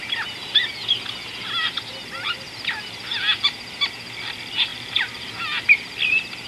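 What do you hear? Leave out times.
A chorus of many birds calling at once, a dense stream of short chirps and chattering calls overlapping without a break.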